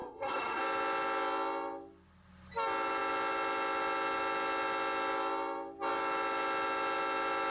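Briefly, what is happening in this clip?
A handheld Impact air horn sounds a run of short, steady chord blasts.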